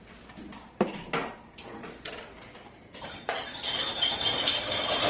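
Dishes and cutlery clinking as they are handled. There are a few sharp knocks in the first half, then a louder, continuous clatter over the last two seconds.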